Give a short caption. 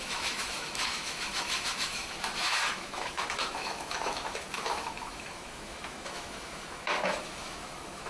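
Kitchen sounds at a gas hob: chicken pieces frying quietly in a pan.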